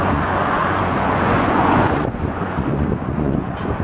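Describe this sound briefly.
Wind buffeting the camera microphone, a loud, gusting low rumble.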